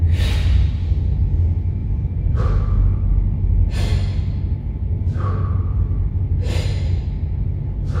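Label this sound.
breathing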